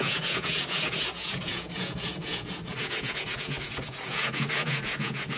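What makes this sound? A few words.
sandpaper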